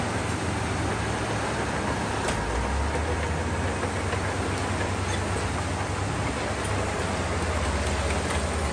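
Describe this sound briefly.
Heavy earthmoving machine's diesel engine running steadily with a deep, continuous rumble, its low pitch shifting slightly a few times.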